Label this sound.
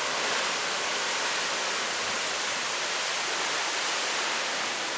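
ocean waves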